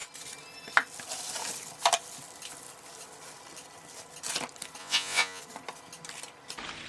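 Unboxing handling noise: the flaps of a cardboard box and a polystyrene foam packing insert rustle and scrape, and plastic wrap crinkles, with a few sharp knocks and clicks at irregular moments.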